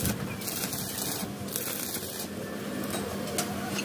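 Stick (arc) welding on steel square tube: the arc crackles and sizzles in three short runs with brief breaks, stopping about two seconds in. A steady low hum runs underneath.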